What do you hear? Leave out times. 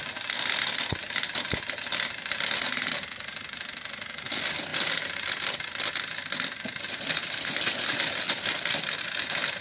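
Battery-powered plastic toy train engines running on plastic track: a steady whir of small motors and gears with dense plastic rattling and clicks.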